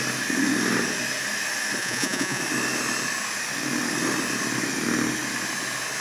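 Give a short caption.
Philco electric hand mixer running steadily, its beaters churning thick vanilla cake batter of flour and milk in a bowl.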